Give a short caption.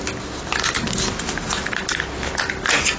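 Chocolate wrappers being handled and unwrapped while chocolates are eaten.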